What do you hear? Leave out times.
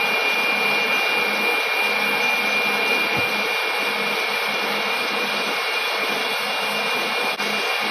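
Large lathe cutting across the face of a heavy forged metal disc: a steady cutting hiss with a high, even whine.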